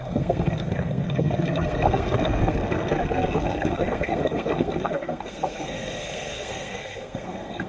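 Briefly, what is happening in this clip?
Scuba diver breathing through a regulator underwater: a short hiss on each inhale.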